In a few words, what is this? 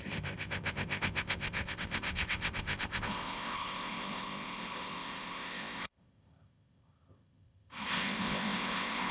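hand file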